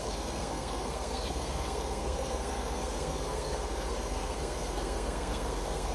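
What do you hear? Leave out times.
Distant 2M62U twin-section diesel locomotive approaching, the drone of its two-stroke diesel engines growing slowly louder. Faint short high chirps over it.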